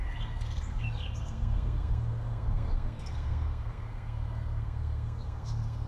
all the mornings of the ... - apr 28 2013 sun